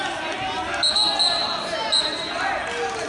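Short, shrill referee's whistle blasts, three quick ones about half a second in and another a moment later, stopping the wrestling action, over steady spectator chatter.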